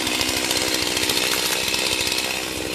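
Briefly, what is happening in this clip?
Stihl MS 362 two-stroke chainsaw cutting a felled log.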